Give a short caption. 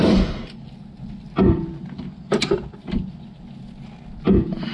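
Torque wrench being worked on a brake caliper's banjo bolt, tightening it toward 14 ft-lb: irregular metal clicks and knocks of the wrench, a few at a time, with short scuffs between them.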